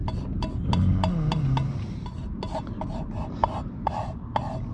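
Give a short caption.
A dachshund eating its dog food mixed with rice from a bowl.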